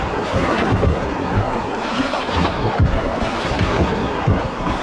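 Shallow river rapid rushing over rocks, with water slapping against kayak hulls in irregular low knocks.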